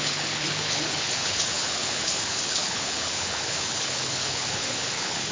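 Steady rain shower falling and splashing on a wet tiled balcony, with a few faint sharp ticks.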